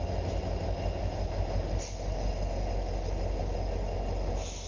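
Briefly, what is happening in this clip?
A lash-up of EMD and GE diesel freight locomotives (an SD70M-2, an SD60 and two C40-9Ws) rolls slowly past with a steady, heavy engine rumble. Over it runs a thin, steady high wheel squeal, and a handful of short, sharp high squeaks break in now and then.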